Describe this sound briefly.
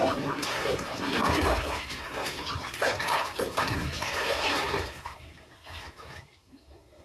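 Bath water sloshing and splashing in a bathtub as a person moves about in it. A couple of light clicks come first.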